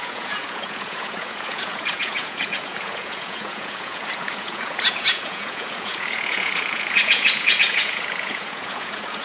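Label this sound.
animal calls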